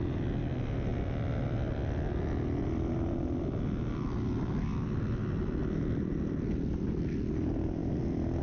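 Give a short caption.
Small single-cylinder mini bike engine under hard throttle at speed, its note climbing in long pulls and dropping back several times.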